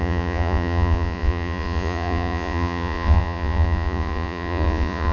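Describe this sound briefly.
Train running through a station: a continuous deep rumble and rolling noise, with a thin steady high tone over it.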